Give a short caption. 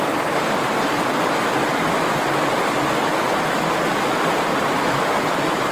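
Mountain stream rushing over rocks and small cascades, a steady, even sound of running water.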